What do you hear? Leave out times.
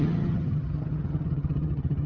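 Motorcycle engine running under way, with wind and road noise.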